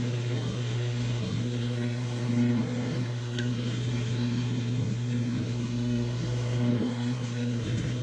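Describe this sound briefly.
Rosco 350 three-spindle paper drill running, its motor and spindles giving a steady, even hum.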